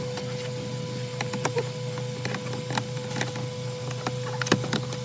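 Scattered light clicks and knocks of hand work on a car dashboard's parts, about one a second, over a steady background hum with a constant tone.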